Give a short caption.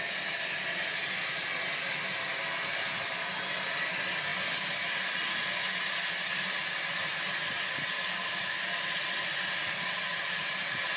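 Steady hiss of steam from a National Coal Board saddle-tank steam locomotive.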